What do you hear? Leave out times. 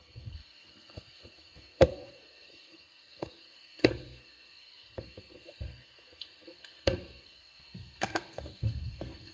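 A flathead screwdriver working rusty slotted screws out of an old corroded brass hinge: scattered sharp clicks and knocks, with several longer grinding stretches as the screws turn. A steady high cricket chirping runs underneath.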